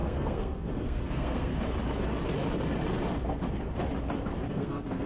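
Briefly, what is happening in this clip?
Passenger train rolling along the track, with a steady low rumble and irregular clacking from the wheels over the rails, heard through an open coach window.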